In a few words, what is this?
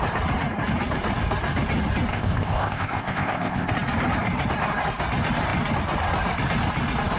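train wheels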